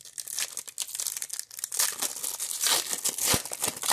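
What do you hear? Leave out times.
Foil wrapper of a 1994 Topps Stadium Club baseball card pack being torn open and crinkled by hand.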